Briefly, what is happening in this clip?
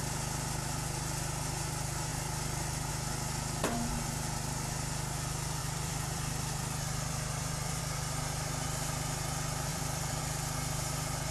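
A small petrol engine running steadily while a car tyre is inflated through an air hose at the valve.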